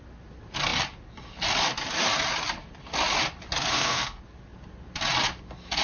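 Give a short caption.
Bond hand knitting machine carriage pushed back and forth across the needle bed, knitting rows.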